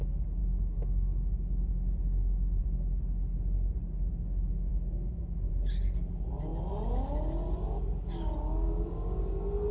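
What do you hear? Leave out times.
Car engine idling with a steady low rumble, heard from inside the cabin.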